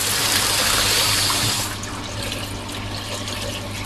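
Water hissing through a brass gate valve as its handwheel is turned shut. The hiss stops abruptly about two seconds in as the valve closes fully, leaving a steady low hum.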